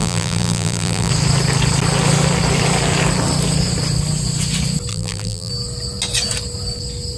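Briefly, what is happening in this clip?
Crickets and other insects trilling steadily in the background.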